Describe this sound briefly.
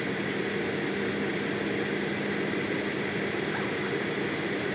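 Steady jet engine and airflow noise heard inside an airliner cabin, with a low steady hum.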